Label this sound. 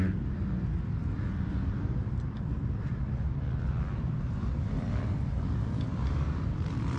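dirt bike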